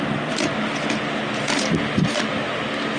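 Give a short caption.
A plastic clamshell VHS case being opened and the cassette handled: scattered clicks and knocks with a brief rustle, over a faint steady hum.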